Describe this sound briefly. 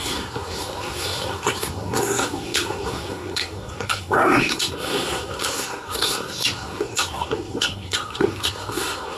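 Close-miked chewing and lip-smacking of people eating beef curry and rice by hand, heard as many small wet clicks.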